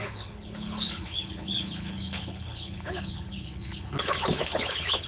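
Young ducks and chicks peeping in scattered short, high calls over a low steady hum. A little over three and a half seconds in, the sound turns suddenly louder into a dense chorus of peeping and calling from the flock.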